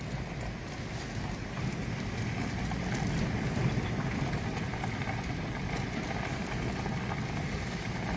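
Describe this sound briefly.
A car driving on a dirt road, heard from inside the cabin: a steady low rumble of engine and tyres.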